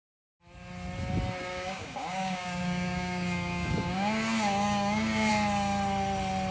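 Chainsaw engine running at high revs while cutting wood. The sound starts a little under a second in, its pitch dips and recovers a few times over the first four seconds, then holds steady.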